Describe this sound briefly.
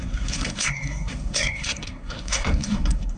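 Hand tools clicking and clinking against metal as the old zip ties and fasteners holding a marine generator's control box are worked free. The clicks come irregularly.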